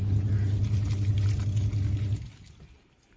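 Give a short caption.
Twin-tub washing machine's wash tub running: a steady low motor hum as the pulsator churns the soapy load.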